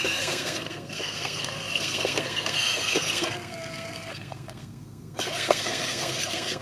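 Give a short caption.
Electric motors and gearboxes of a radio-controlled construction model whining in stretches that start and stop sharply as they are switched on and off.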